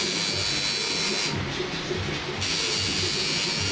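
A small electric motor buzzing steadily. Its high, hissing part briefly drops away about one and a half seconds in and returns about a second later.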